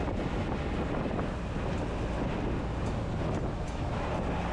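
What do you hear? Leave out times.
Off-road vehicle's engine running steadily as it drives a rough dirt trail, with occasional knocks from the bumps and some wind on the microphone.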